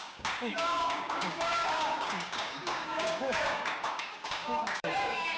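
A few people clapping in irregular claps, with men's voices calling out over them.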